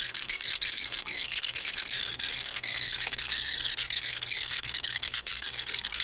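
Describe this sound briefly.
Crackling static hiss from a damaged videotape playback.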